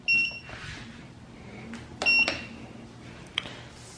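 Best Choice Products treadmill console beeping through its start countdown: two short high beeps about two seconds apart. A faint low hum comes in between them as the belt motor starts, and there is a single click near the end.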